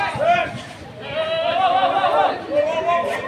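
Several people shouting and calling out loudly in high, raised voices, with a brief lull about a second in.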